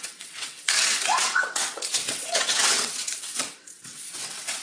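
Plastic wrapping and cardboard packaging of a walking-pad treadmill rustling and crinkling as it is handled and pulled at, with quick clicking crackles. Two or three brief squeaks come about one and a half seconds in.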